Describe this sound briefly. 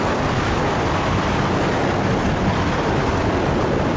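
Steady, loud road and engine noise of a vehicle travelling at highway speed, with engine hum under a continuous rush of road noise.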